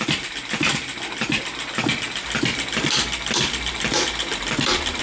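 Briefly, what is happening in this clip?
Stirlingkit B01 ball-top vertical hit-and-miss model engine running while driving a small generator, giving a regular train of sharp pops and clicks.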